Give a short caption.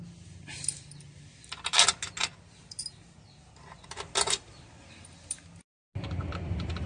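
Steel clutch-cover bolts clinking and jingling against each other and the aluminium cover as they are handled and set into their holes by hand, in scattered sharp metallic clicks.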